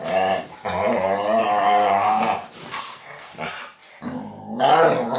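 Dog growling in play in several wavering, rumbling bouts, the longest lasting about two seconds from about half a second in, and another near the end: the excited grumbling of a dog just out of the shower, rolling and rubbing itself dry.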